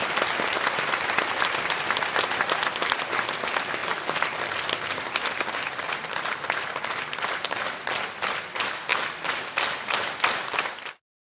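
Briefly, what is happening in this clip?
Crowd applause dying down, thinning out into a few scattered separate claps.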